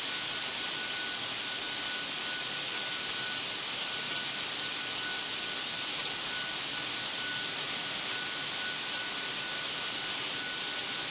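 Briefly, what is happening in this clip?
Steady factory machinery noise: an even rushing hiss with a constant high whine running over it, unchanging throughout.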